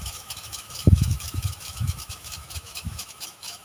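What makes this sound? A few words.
sprinkler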